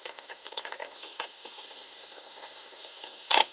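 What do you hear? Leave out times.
Oil sizzling in a nonstick wok as garlic, vegetables and chicken are stir-fried, with scattered sharp knocks of a wooden spatula against the pan.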